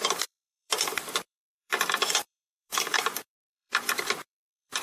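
Screwdriver clicking and scraping as it tightens the Phillips screws of a small-engine carburetor, heard in chopped half-second bursts about once a second with dead silence between.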